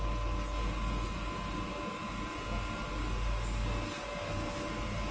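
Electric motor spinning an abrasive grinding wheel on a long spindle with a steady whine, while bundles of steel forks are ground against the wheel, the rubbing rising and falling as the forks are pressed on and lifted off.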